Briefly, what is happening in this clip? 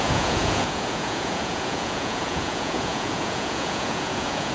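A waterfall pouring over rock ledges.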